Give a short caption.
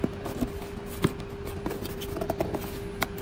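Corrugated cardboard box being folded and handled by hand: faint rustling and scraping with a few light taps.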